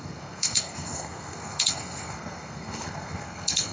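A few sharp clicks, two of them in quick pairs, over a faint steady low hum.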